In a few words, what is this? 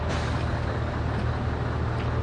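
diesel engine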